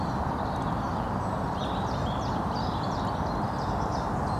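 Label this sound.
birds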